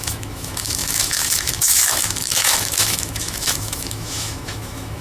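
Thin plastic crinkling and rustling as trading cards are handled, in short scattered bursts; the loudest come about two and two and a half seconds in.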